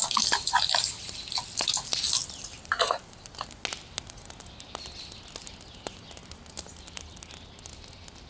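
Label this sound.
crunching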